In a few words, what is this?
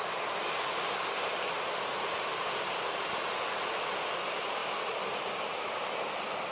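ambient noise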